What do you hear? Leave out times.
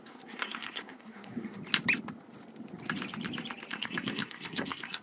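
Jump rope skipping: the rope ticks against the ground in a fast, even patter.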